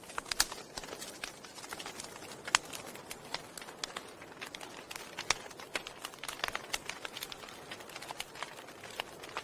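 Wood fire burning in a fireplace, crackling constantly over a soft hiss, with a few sharper, louder pops, the loudest about two and a half seconds in.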